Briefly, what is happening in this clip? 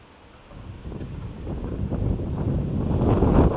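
Strong wind gusting and buffeting the microphone with a deep, rumbling noise.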